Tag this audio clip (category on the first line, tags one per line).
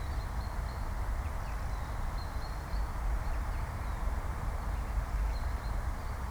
Soundscapes > Nature
raspberry-pi
alice-holt-forest
phenological-recording
meadow
natural-soundscape
field-recording
nature
soundscape